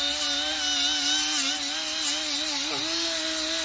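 Cordless Milwaukee angle grinder spinning a rubber eraser (cookie) disc against a steel exhaust flange, scrubbing off old gasket maker. It is a steady motor whine that wavers and briefly dips in pitch about three seconds in, then recovers.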